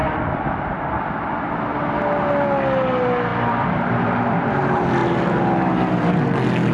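A pack of sports-car race cars drives by one after another, engines running hard at high revs. The engine notes slide down in pitch several times as cars pass.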